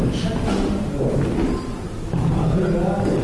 Espace culturel Assens, Rundgang Räume
Espace culturel Assens, Ausstellungen zeitgenössischer Kunst, Architektur